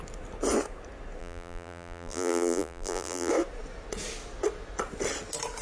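A person slurping potato noodles from a spicy broth, three slurps within the first four seconds, followed by a few short clicks near the end.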